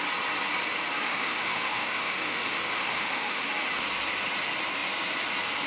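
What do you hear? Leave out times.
Vertical bandsaw mill running, its band blade cutting lengthwise through a teak log with a steady high whir.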